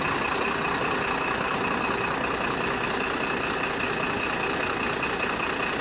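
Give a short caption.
A vehicle's engine running steadily, heard from inside the vehicle, as a constant even drone.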